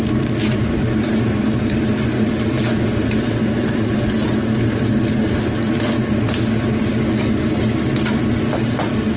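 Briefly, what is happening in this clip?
Fried rice sizzling in a non-stick wok while a wooden spatula stirs and tosses it, with irregular light scrapes and taps of the spatula against the pan over a steady low hum.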